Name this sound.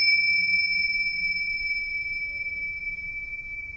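bell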